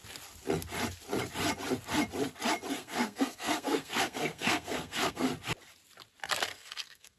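Folding hand saw cutting through a dead log in quick back-and-forth rasping strokes, about three a second. The sawing stops about five and a half seconds in, followed by a couple of short wooden knocks.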